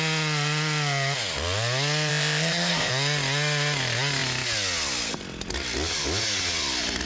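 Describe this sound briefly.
Stihl MS 881 Magnum's 122 cc two-stroke chainsaw engine at full throttle, cutting through a large red oak log in one of the break-in cuts on the new saw.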